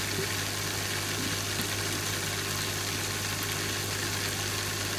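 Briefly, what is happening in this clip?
Saltwater aquarium equipment running: a steady low hum of pumps under a constant hiss of moving water.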